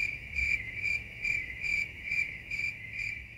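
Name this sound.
cricket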